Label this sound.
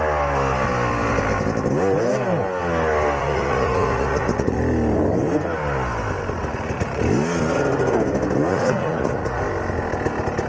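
dirt bike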